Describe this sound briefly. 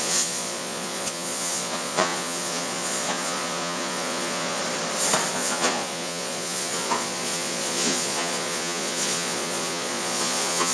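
Small scattered clicks and light rustling as fishing tackle is handled: a snap swivel and fishing line being threaded and knotted. Under it, a steady hiss with a faint hum.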